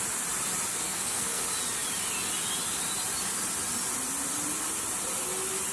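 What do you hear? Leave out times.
CNC router spindle spinning up.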